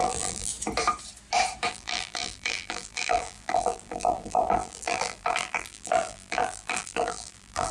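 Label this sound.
stir stick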